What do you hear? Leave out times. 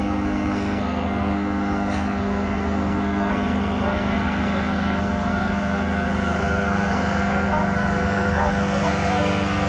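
Fresh Breeze Monster 122 paramotor engine and propeller running steadily in flight overhead: an even drone with several held tones.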